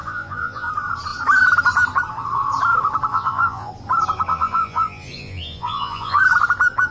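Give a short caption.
Several zebra doves (perkutut) cooing together, answering and overlapping one another in repeated phrases of quick staccato notes, with a few faint higher chirps between them.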